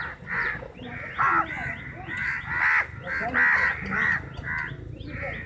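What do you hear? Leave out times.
Several crows cawing over one another, harsh calls coming in runs of several.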